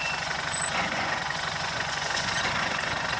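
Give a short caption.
Land Rover Defender engine running at low revs as the 4x4 crawls over rocks.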